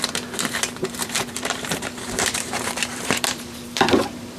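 Thin plastic bag crinkling and rustling as scissors cut it open and gloved hands handle it, with many small scattered clicks and a louder crinkle about three and a half seconds in.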